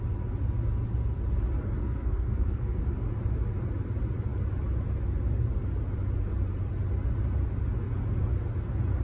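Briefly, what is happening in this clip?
Car driving at steady speed, heard from inside the cabin.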